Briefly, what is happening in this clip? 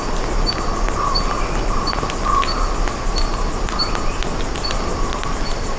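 Early-morning tropical seasonal forest ambience: many birds calling in short, repeated notes, with a steady high ticking, scattered sharp clicks and a low rumble underneath.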